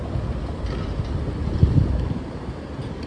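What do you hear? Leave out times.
City street ambience picked up by a phone microphone while walking: a steady low rumble of traffic, with wind buffeting the microphone.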